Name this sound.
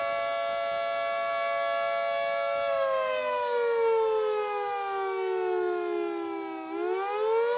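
siren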